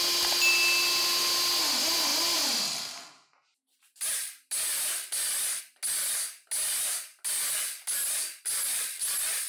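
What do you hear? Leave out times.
A chuck key ratchets and clicks against the toothed drill chuck as it is tightened.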